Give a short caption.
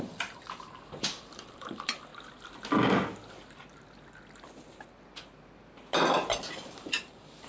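Tea poured from a porcelain teapot into a cup, a thin running trickle.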